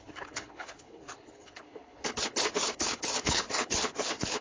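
Electric arc welding of a 2 mm plate bracket, laid in short stitches. The arc crackles in quick separate bursts of about four a second, loud from about two seconds in, after a fainter scattered crackle.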